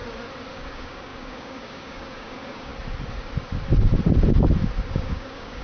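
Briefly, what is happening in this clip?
Many honeybees buzzing in flight around their hives, a steady hum from a high level of flight activity, with now and then a single bee passing close by in a short rising-and-falling buzz. Loud low rumbles swell and fade several times over the hum.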